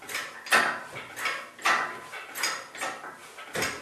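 Hydraulic engine hoist being pumped by its hand lever to raise the engine: a run of mechanical clacks, about one every half second.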